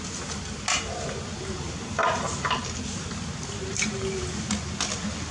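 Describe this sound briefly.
Kitchen utensils and dishes clinking and knocking together.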